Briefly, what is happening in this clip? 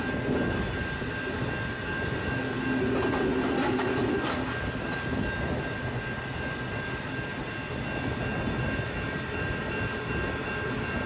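Wagons of a loaded iron-ore train rolling past, a steady heavy rumble of steel wheels on rail with irregular knocks throughout.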